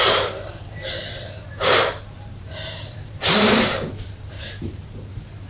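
A boy breathing hard from the effort of push-ups: three loud, breathy exhales about a second and a half to two seconds apart, with fainter breaths between them.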